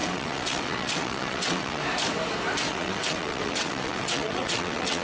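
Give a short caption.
Electromechanical punched-card keypunch punching holes as a name is keyed in.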